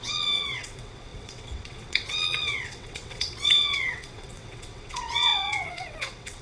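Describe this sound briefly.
Kitten mewing over and over.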